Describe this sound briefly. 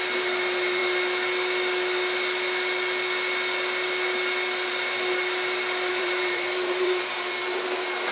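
Panasonic Jet Flo MC 771 canister vacuum cleaner running steadily, its motor hum and whine holding one pitch as the floor nozzle is pushed over carpet.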